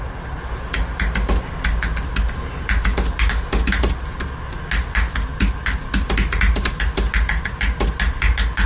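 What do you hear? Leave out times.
Typing on a computer keyboard.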